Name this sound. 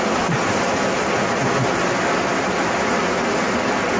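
rushing water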